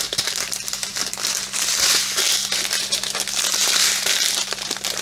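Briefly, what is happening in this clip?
Small plastic bags of diamond painting drills crinkling and crackling as they are handled and gathered up.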